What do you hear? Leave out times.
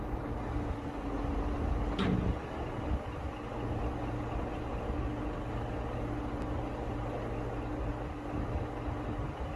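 Scania P 420 truck's diesel engine running steadily to drive the Hiab 16TM loader crane's hydraulics as the boom telescopes out, with a steady whine over the engine rumble.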